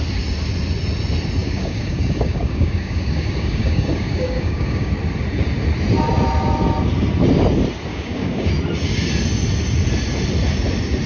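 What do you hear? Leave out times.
Battery-powered Dallas streetcar running along the rails and passing close by, with a steady heavy rumble.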